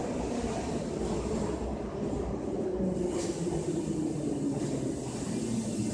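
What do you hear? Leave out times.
Soviet-type 81-717M/714M metro train pulling into an underground station and braking to a stop.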